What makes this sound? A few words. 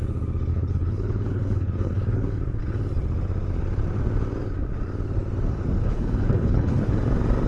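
motorcycle engine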